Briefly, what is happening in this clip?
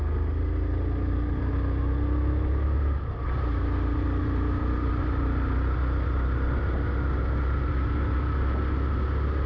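A vehicle's engine running while driving, its pitch drifting up and down with road speed over a deep low rumble.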